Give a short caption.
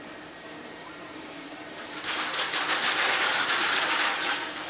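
Masking tape being pulled quickly off its roll.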